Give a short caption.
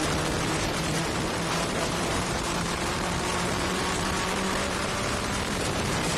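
Racing car engine heard from the cockpit through heavy wind hiss.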